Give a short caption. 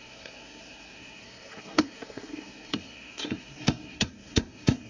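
Hammer striking a steel pin punch to drive a pin out of a PCC streetcar brush holder.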